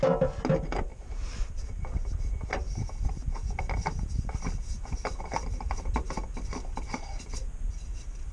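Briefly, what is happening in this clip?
Hand working at the underside of a motorhome engine during an oil change: rubbing and scraping against metal parts.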